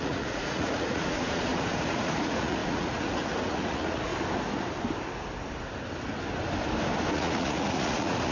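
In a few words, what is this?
wind and waves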